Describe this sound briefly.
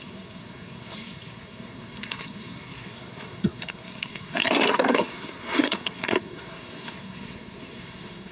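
Hands rustling and scraping through waterside grass, with scattered small clicks, over a steady low hum.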